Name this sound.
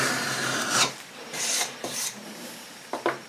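beading tool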